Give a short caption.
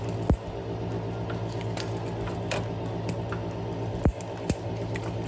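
Metal snips cutting and snapping through the crimped ferrule on a transmission cooler line end. The sharp metal clicks come at uneven intervals.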